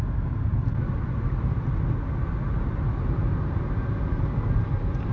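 Steady low road and engine noise inside the cabin of a 2012 Nissan Sentra 2.0 cruising at about 60 mph.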